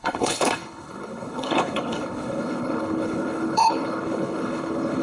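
A Pentium 233 MMX desktop PC is switched on: its power button clicks sharply about half a second in, with another click near two seconds. Then the power supply and fans settle into a steady whir, and a single short POST beep from the PC speaker sounds a little under four seconds in.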